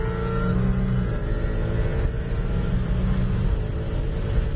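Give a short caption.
Coyote 5.0-litre V8 of a 2019 Mustang heard from inside the cabin on a hard acceleration run.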